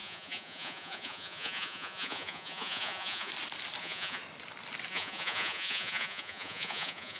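Irregular crinkling and rustling of plastic wrap and fabric as hands rummage through the compartments of a new tote bag whose handles are still in plastic, a little louder about six seconds in.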